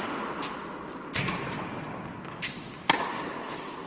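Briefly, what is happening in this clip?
Tennis balls struck by rackets and bouncing on a hard court.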